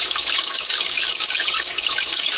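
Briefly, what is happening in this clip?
Aquarium water trickling and bubbling steadily, with a fine crackle of drips.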